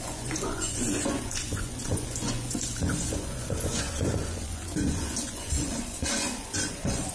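Fingers mixing rice on a metal plate: scattered soft taps and scrapes of hand and food against the metal, a little louder and more frequent in the second half.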